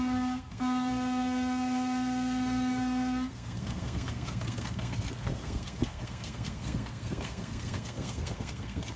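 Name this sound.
train horn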